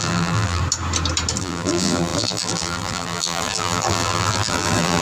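Steady low hum of an engine idling, with scattered sharp metallic clicks from a hand wrench working the bolts of a clutch pressure plate.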